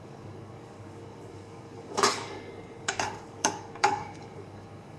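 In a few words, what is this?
spoon on pan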